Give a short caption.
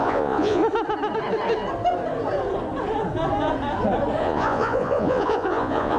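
A room full of people laughing and chuckling, many voices overlapping.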